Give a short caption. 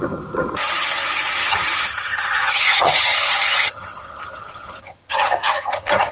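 A string of short cooking sounds in a frying pan, cut together with brief silences between them: something poured from a small glass bowl into the pan.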